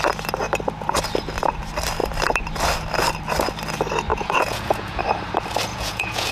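Stone roller crushing dry whole spices on a flat stone grinding slab: a dense run of irregular crackling crunches as seeds and dried chillies break under the rolling stone.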